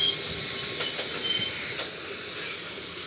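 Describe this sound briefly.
WAG12B electric locomotive accelerating a freight train, its traction motors whining in a steady tone that rises slowly in pitch.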